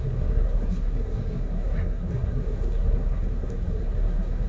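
River boat's engines running at cruising speed: a steady low drone with an even hum.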